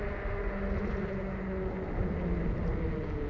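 Fat-tire electric bike under way: the motor's steady whine mixed with rushing tire and wind noise on wet pavement.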